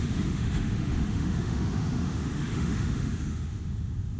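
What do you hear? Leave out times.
Steady wind buffeting the microphone over the rush of surf breaking on a sandy beach.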